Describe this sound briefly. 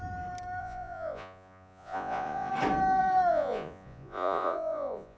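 A person whooping in long, loud yells while riding a zip line.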